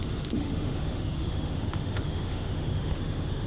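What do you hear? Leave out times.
Steady low background hum with a few faint clicks, from the HP EliteBook 8540W laptop being handled as its lid is opened and it is switched on.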